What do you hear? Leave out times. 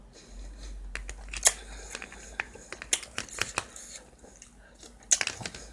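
Close-up eating sounds: chewing and mouth noises, with sharp clicks of a metal spoon against a plastic takeout tray while scooping corn.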